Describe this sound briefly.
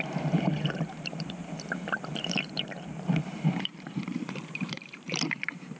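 Muffled underwater sound heard through a camera's waterproof housing.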